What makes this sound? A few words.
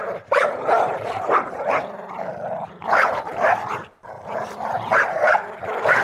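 cockatoo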